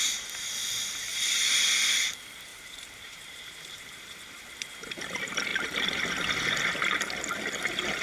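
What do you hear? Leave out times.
Scuba diver breathing through a regulator underwater.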